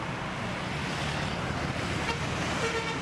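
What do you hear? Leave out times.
Street traffic with a Scania K410iB coach's engine running as it pulls in among passing motorcycles, and several short vehicle-horn toots.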